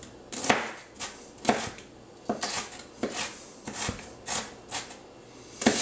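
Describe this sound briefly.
Chef's knife slicing a red bell pepper into thin strips on a cutting board.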